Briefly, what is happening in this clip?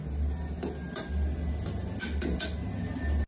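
A metal spoon stirring and scraping egg sauce in an aluminium pot, with many small irregular clicks of spoon on metal over the sizzle of the frying sauce.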